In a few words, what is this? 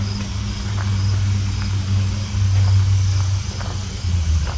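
cricket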